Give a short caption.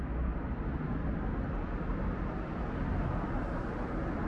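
Steady rumble of road traffic: an even, low roar with no single vehicle standing out.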